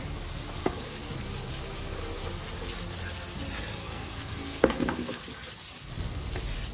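Water spraying from a garden hose nozzle over a longhorn skull and splashing onto wet concrete, a steady hiss, with a sharp knock about half a second in and another about four and a half seconds in.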